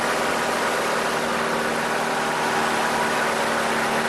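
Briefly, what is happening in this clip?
Propeller-driven light aerobatic aircraft's piston engine running at a steady note through an aileron roll, with propeller drone and air rush heard inside the cockpit.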